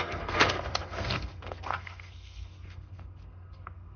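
Paper sheets rustling and sliding over a wooden desk as a written page is taken away and a blank lined sheet laid down, with a few sharp taps in the first second or so. The handling dies away after about two seconds, leaving faint room noise.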